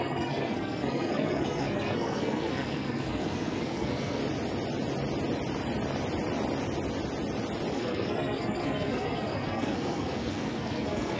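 Light helicopter hovering low, its rotor and turbine running steadily, mixed with the rush of floodwater and rotor wash buffeting the microphone.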